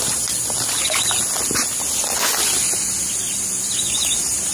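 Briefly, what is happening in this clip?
Open-air swamp ambience with a steady high hiss.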